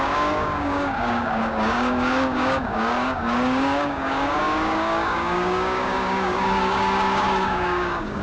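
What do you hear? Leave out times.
Drift car's engine heard from inside the cabin, revving hard and rising and falling with the throttle as the car slides, with tyres screeching. Short sharp cracks come in clusters at times.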